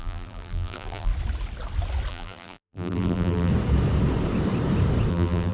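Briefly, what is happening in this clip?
Water rushing out of a concrete pipe outflow through a grate, with small clicks from hands handling a net.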